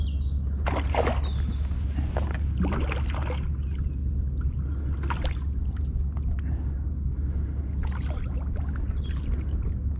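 Steady low wind rumble on the microphone, with scattered rustles and handling noises and a few faint high chirps.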